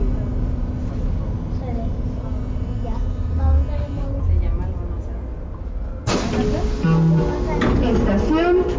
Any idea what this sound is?
Soundscapes > Urban
Public address system announcing arrival to Mezquitán train station in Guadalajara, México.